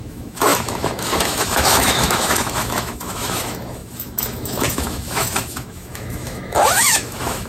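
Plastic and fabric project bags rustling as they are handled, with a zipper pulled in quick strokes near the end.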